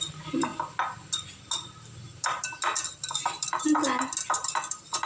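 Eggs being beaten by hand in a glass bowl: a utensil clinks and taps irregularly and quickly against the glass.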